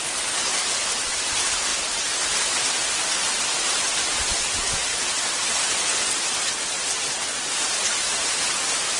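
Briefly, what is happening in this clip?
Heavy rain falling steadily on trees and foliage, an even, unbroken hiss.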